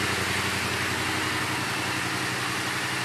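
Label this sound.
motorcycle engine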